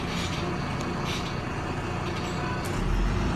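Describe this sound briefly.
Cabin noise of a MAN Lion's City city bus under way: steady rumble of the diesel engine and road, with a few short rattles from the interior fittings.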